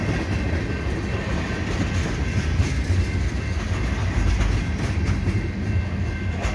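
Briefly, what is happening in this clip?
Freight train passing at close range: steel wheels of tank cars and covered hopper cars rolling over the rail with a steady low rumble and clickety-clack.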